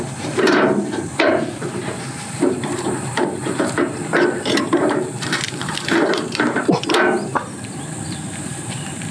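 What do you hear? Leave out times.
Knife scraping and prying at the shell of a grilled oyster to cut the adductor muscle and lift off the top shell.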